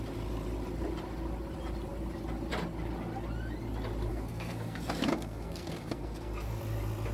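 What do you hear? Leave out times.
JCB 3DX backhoe loader's diesel engine running under working load, its pitch rising and falling as the bucket is worked.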